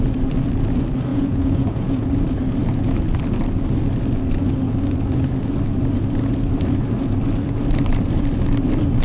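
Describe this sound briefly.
Wind rumbling on the microphone together with mountain-bike tyres rolling over cracked pavement and gravel on a climb.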